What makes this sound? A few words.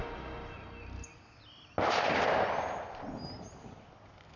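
shotgun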